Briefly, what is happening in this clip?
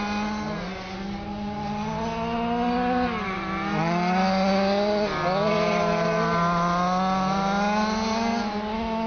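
Quarter-scale RC sprint cars racing on an oval, their small engines rising in pitch along the straights and dropping off into the turns, lap after lap, with several cars overlapping.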